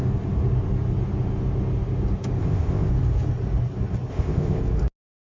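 Car road and engine noise while driving, a steady low rumble heard from inside the car, which cuts off suddenly about four and a half seconds in.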